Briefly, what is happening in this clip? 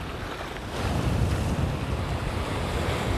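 Baltic Sea waves washing and breaking in the shallows around a wading angler, with wind buffeting the microphone.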